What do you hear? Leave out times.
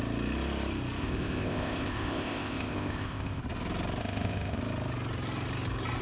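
Yamaha Raptor 700 quad's single-cylinder four-stroke engine running under the rider, revving up and easing off over and over as the quad is ridden.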